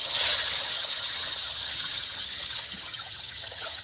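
Water poured into a kadai of hot mustard oil tempering with dry chillies and spices: a loud sizzling hiss that bursts up at once and slowly fades.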